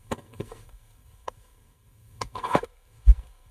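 Mostly near silence with a few faint clicks as a sealed trading-card box is handled, then a short scrape about two and a half seconds in as a knife is drawn across the box, followed by a low thump.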